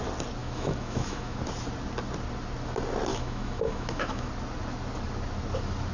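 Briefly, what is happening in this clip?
A pointed tool scratching and picking at the round seal sticker on the seam of a cardboard box, cutting it open.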